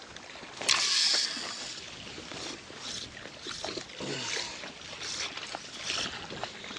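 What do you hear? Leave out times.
Wind and lapping water.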